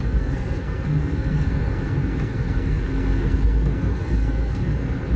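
Car engine running steadily while driving, a continuous low rumble with no sudden changes.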